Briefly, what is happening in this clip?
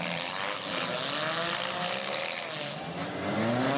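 Several demolition derby cars' engines revving up and down over and over as they reverse and charge, with a few sharp knocks of car-on-car hits.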